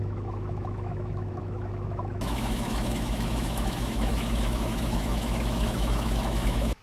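Air bubbling through water from an aquarium air line, over a low steady hum. About two and a half seconds in it becomes a much louder hissing rush of bubbling water, which cuts off abruptly near the end.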